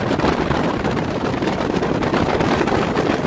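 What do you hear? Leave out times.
Bass boat running at speed on open water: a steady rush of wind on the microphone over the outboard motor.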